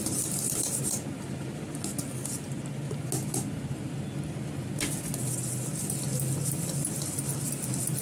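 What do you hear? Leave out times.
Dhokla batter being beaten by hand in a stainless steel bowl: a steady stirring sound, with glass bangles on the wrist jingling and a few sharp clicks against the bowl.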